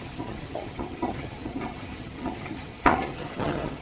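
Handwheel assembly of a Ranger QCT valve actuator being screwed in by hand: faint, irregular small clicks and scrapes of metal parts, with one sharper clack a little past three seconds in.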